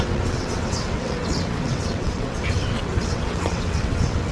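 Kitchen knife cutting fried tofu on a wooden chopping board, a couple of faint taps against the board, over a steady background hiss with quick, high-pitched chirps repeating several times a second.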